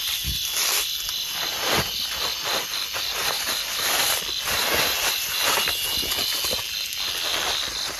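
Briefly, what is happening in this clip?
Insects chirping steadily in a high, rapidly pulsed trill, with occasional rustling of plants and footsteps through the undergrowth.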